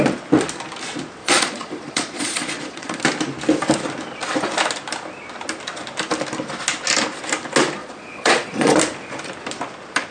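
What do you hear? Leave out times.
Lenovo T500 LCD panel and its metal frame being handled: irregular clicks, taps and knocks of plastic and metal parts.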